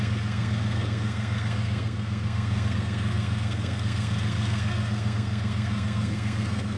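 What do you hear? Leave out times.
Diesel freight locomotives running as the train approaches.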